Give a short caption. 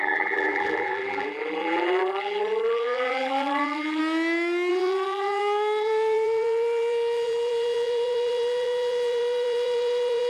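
Motor-driven fire siren winding up.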